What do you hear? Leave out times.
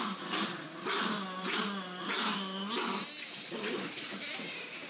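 Two puppies, one of them a miniature pinscher, growling and barking as they tug and shake a bra between them. The growling is loud.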